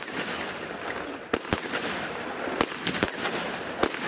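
Consumer fireworks display: aerial bursts going off as about eight sharp bangs at irregular intervals, over a continuous crackling hiss.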